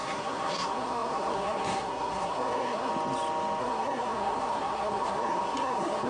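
Steady hum of a running workshop machine, with a few light knocks and scrapes as a steel cutting die is handled and set down on fabric. A louder, rougher stretch of noise comes near the end.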